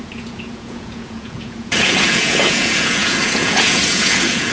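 Bathroom sink tap turned on about two seconds in and running steadily, splashing as foaming cleanser is rinsed off a face.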